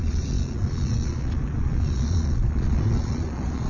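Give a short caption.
Insects chirring steadily, a high shrill sound that pulses in an even rhythm, over a constant low rumble.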